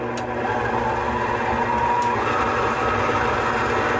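Electric mixer motor running steadily, mixing the roll dough; its hum builds over the first second and then holds at an even pitch.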